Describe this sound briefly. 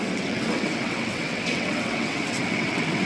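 Automatic tunnel car wash running, heard from inside the car: a steady rumble and hiss of spinning cloth brushes and water spray against the car, with a constant high whine.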